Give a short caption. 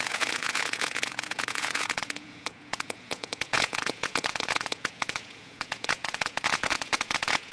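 Cupid in Love ground fountain firework burning: a hissing gush of sparks laced with dense crackling.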